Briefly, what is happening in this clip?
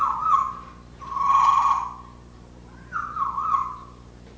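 African grey parrot whistling a tune on cue.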